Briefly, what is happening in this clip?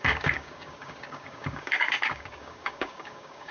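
Hard plastic parts of a Funrise Gazillion Bump and Go Bubble Car clicking, knocking and rattling as they are handled and taken apart, with a screwdriver working its small screws. Irregular sharp clicks and taps, with a few louder clattering clusters.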